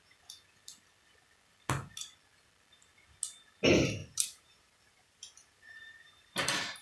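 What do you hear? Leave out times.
K'nex plastic rods and connectors clicking and snapping together as a model is assembled by hand, with loose parts handled on a wooden table: scattered sharp clicks.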